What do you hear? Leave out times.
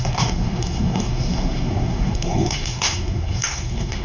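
Crunchy deep-fried pork skin of crispy pata crackling and breaking as a serrated knife cuts through it and fingers pull it apart.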